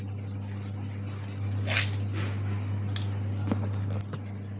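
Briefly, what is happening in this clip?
A spoon stirring dough in an aluminium bowl, with scattered short clinks against the metal, over a loud, steady low hum.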